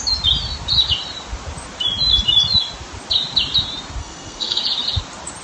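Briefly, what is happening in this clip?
Blackbirds calling: several short bursts of high, chattering calls.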